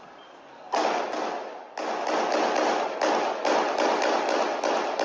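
A rapid run of loud, sharp bangs, about three to four a second, each ringing out. It starts suddenly about half a second in and fades away near the end.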